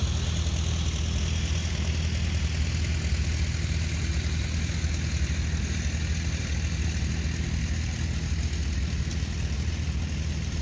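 Farm tractor engine running steadily at low revs, a constant low hum with no change in pitch or loudness.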